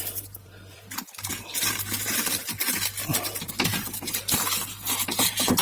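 Adhesive tape being peeled off a car door's plastic protective sheet, with the plastic crinkling: a run of short, irregular ripping and rustling sounds, the loudest rip just before the end.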